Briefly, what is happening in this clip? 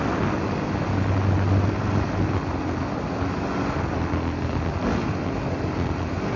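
Freshly rebuilt WR 450 dirt bike engine running on a ride.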